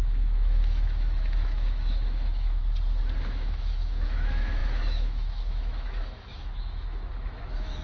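Traxxas TRX-4 RC scale crawler's electric motor and gear train whirring as it creeps slowly up a rock, under a steady low rumble of wind on the microphone that eases about six seconds in.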